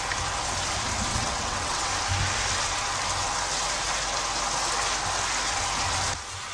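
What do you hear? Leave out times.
Thick curry masala paste sizzling and spattering in a frying pan as it is fried down with a little water, stirred with a wooden spoon, with soft low thuds from the stirring.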